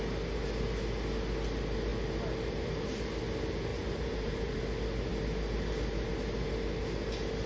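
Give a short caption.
Steady hum and rumble inside a WMATA Metrorail car standing at a station with its doors open, with a steady mid-pitched tone running through it.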